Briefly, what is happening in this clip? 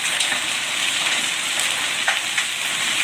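Hailstones and rain pelting hard stone paving: a dense, steady patter with many sharp clicks from single stones striking.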